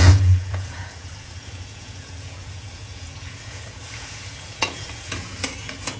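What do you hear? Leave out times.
A puri deep-frying in hot oil in a kadhai, sizzling steadily, while a metal spoon clicks and scrapes against the pan in two spells.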